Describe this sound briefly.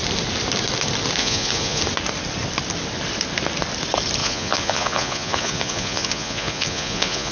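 Wood campfire crackling, with sharp pops at irregular moments. Later on, the sizzle of food frying in a pan over the fire comes in as a steady high hiss under the pops.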